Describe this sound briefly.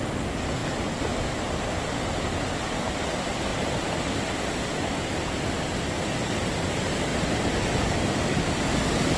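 Ocean surf breaking among rocks and washing up a pebble beach.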